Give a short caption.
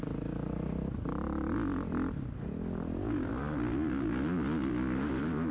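Dirt bike engine heard close up while it is ridden, its pitch rising and falling again and again as the throttle is opened and closed.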